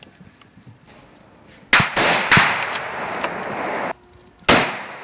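Hunting rifle shots: three in quick succession about two seconds in, their echo rolling on until it cuts off suddenly, then one more shot near the end that echoes away.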